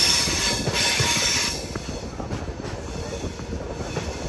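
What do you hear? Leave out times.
A passenger train running slowly on a mountain ghat line, its wheels squealing against the rails.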